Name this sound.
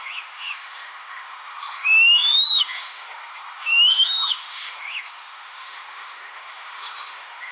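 harrier hawk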